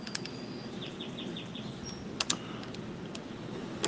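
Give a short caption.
Irwin Vise-Grip wire stripper/crimper clicking as it is worked on a wire and terminal.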